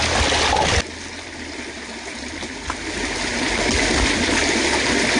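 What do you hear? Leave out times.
A small stream trickling steadily, with a few short, sharp knocks and snaps over it.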